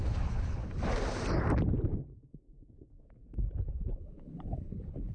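Wind buffeting the camera microphone, loud and rough, cutting off suddenly about one and a half seconds in. A quieter low rumble with scattered knocks and rustles follows.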